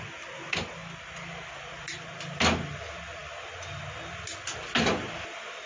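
Lead battery plates being handled and set down: a few sharp clicks and clacks, some in quick succession near the end, over a steady low electrical hum.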